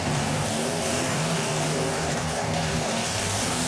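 Several demolition derby compact cars' engines running and revving together under load, their pitches rising and falling as the cars push and maneuver on dirt.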